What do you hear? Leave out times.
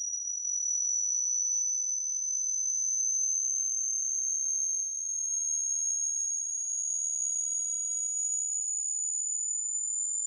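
A pure sine test tone gliding slowly and steadily upward in pitch, from about 4,400 Hz to about 7,500 Hz: a frequency sweep for a hearing test.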